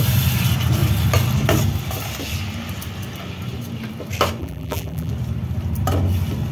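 Slotted metal spatula stirring soaked red lentils through hot oil and tomato in a metal pot, with sizzling and about half a dozen sharp scrapes and clicks of the spatula against the pot.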